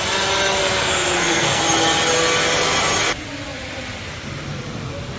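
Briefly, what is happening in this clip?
Johnson high-speed passenger elevator cab ascending.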